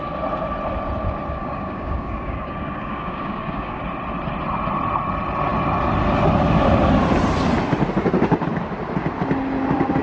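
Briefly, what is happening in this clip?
An Indian Railways electric locomotive approaches with a steady whine.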